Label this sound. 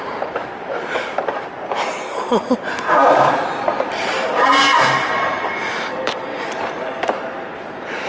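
laughter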